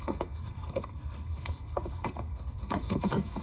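Hard plastic air filter box lid of a 2021 Nissan Altima being worked onto its base, clicking and knocking as its tabs are pushed toward their slots. The clicks are scattered at first, then come in a quick run of louder knocks near the end.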